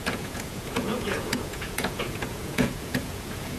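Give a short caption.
Lock pick clicking against the pin stack of a five-pin Jedo euro cylinder lock held under a tension wrench during single-pin picking.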